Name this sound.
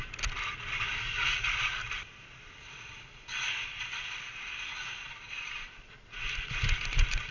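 skis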